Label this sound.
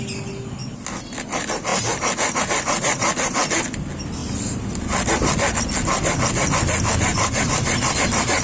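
hand saw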